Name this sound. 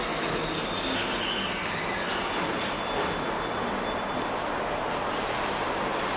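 elevator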